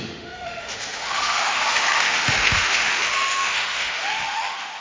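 Concert audience applauding and cheering right after the band stops playing, heard on an audience cassette recording. The applause swells about a second in, then fades away and cuts off near the end.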